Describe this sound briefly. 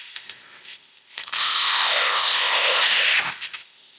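A Konosuke Sumiiro petty knife's SLD steel edge slicing through a hanging sheet of newsprint flyer, in about ten separate cutting strokes as a paper test of its sharpness.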